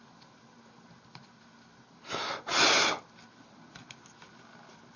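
A person's breath: a short breath in followed by a sharper, louder breath out, about two and a half seconds in, with a few faint small ticks around it.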